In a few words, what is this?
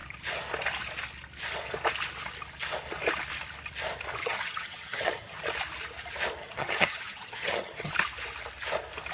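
water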